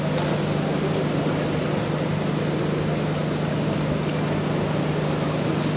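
A steady low hum over a constant background hiss, with a couple of faint clicks.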